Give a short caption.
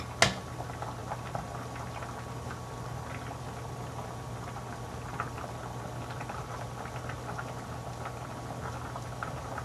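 Spaghetti boiling in a large pot of water on a gas stove: a steady bubbling full of small pops.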